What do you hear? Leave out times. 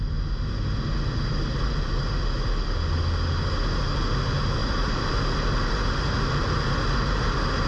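Ford Fiesta mk8's 1.5 TDCi diesel engine running steadily under way, with a low drone and constant road and wind noise.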